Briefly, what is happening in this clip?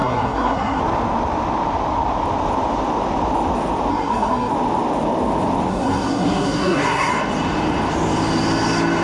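BMW F80 M3's twin-turbo inline-six with an M Performance titanium exhaust, driven along a winding road.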